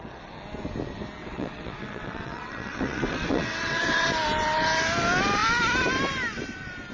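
Traxxas Nitro Slash RC truck's TRX 3.3 nitro engine running at high revs as the truck drives by. Its pitch climbs for a few seconds as it gets louder, then falls away sharply when the throttle comes off.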